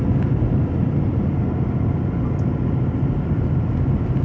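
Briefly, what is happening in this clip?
Semi truck heard from inside the cab while driving: a steady engine hum over tyre and road noise.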